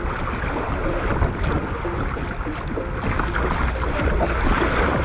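Steady wind noise on the microphone, with choppy sea water splashing against a small outrigger boat.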